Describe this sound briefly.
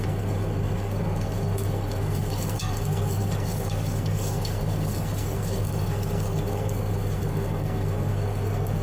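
Sliced onion and garlic sizzling steadily in hot oil in a non-stick frying pan while being stirred, with a low steady hum underneath.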